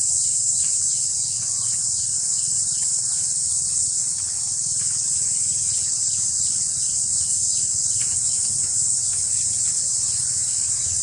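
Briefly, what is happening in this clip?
Steady, high-pitched shrilling of an insect chorus, unchanging throughout, over a low rumble.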